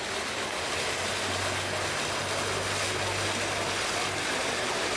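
Steady wash of canal water and wind noise from a gondola ride. A low, steady engine hum joins about one and a half seconds in and fades near the end.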